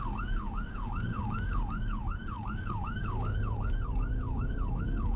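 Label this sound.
siren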